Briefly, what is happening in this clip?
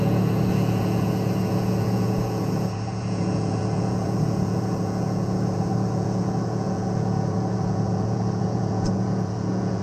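Steady electrical hum with an even fan-like hiss inside the cabin of a surfaced submersible, from its onboard machinery.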